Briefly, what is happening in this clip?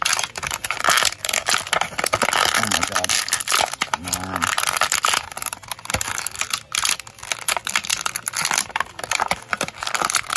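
Clear plastic packaging of a small classic Sonic figure crinkling and tearing as it is pulled open by hand.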